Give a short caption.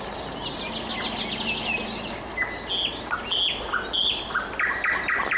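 Nightingale singing in short, varied phrases of whistles and fast trills. Several phrases end in a loud, dry rattle of rapidly repeated notes.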